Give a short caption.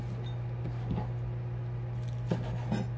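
Chef's knife chopping wild chives on a wooden cutting board.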